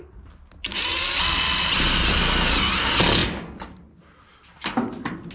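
Cordless impact driver spinning a roofing screw into a metal roof-tile sheet for about two and a half seconds, its pitch dropping near the end as the screw bites. Knocks and clicks from the metal sheet being handled come near the end.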